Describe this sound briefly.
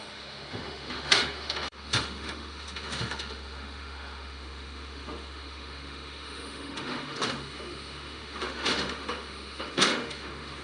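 Kobelco hydraulic excavator's diesel engine running with a steady low drone while it loads soil into a dump truck.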